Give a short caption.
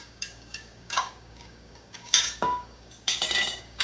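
Metal canning lids and screw bands clinking and scraping against glass jars as the bands are screwed on, in several separate bursts of clicks with short pauses between them.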